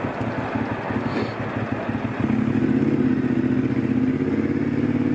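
Triumph Scrambler's parallel-twin engine running through a TEC stainless steel high-level exhaust with the baffle still fitted. It idles at first, then about two and a half seconds in the note steps up, louder and steady, as the bike pulls away. The note drops back just before the end.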